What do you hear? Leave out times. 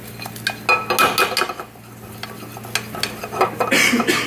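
A utensil clinking and scraping against a pot of sautéed sliced mushrooms, in quick irregular clicks.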